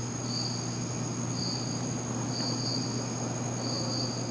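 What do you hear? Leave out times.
Insects chirping.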